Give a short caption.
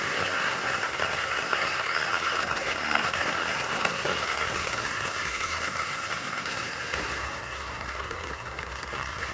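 Model trains running: the steady whir of small electric locomotive motors and the wheels rolling on the track.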